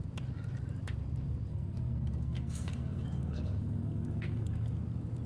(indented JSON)
{
  "title": "Parque Dos Bravos, R. Dr. Alfredo da Silva Sampaio, São Bento, Portugal - Echoes",
  "date": "2019-08-11 12:09:00",
  "description": "Echo in space as they made a bonfire to burn leaves and pruning waste.",
  "latitude": "38.66",
  "longitude": "-27.20",
  "altitude": "88",
  "timezone": "Atlantic/Azores"
}